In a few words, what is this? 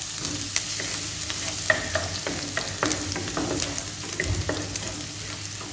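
frying food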